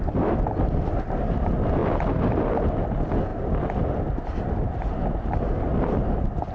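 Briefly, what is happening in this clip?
Wind rushing over a helmet-mounted camera's microphone as a horse gallops across grass, with the horse's hoofbeats under the wind.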